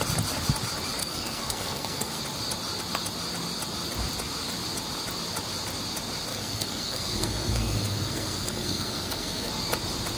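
Stuart Victoria model horizontal mill steam engine running on steam, with a steady hiss and light, scattered ticking from the moving valve gear and crosshead.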